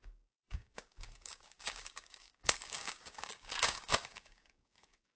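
A foil trading-card pack being torn open by hand: a run of irregular crinkles, rips and crackles of the wrapper lasting about four seconds.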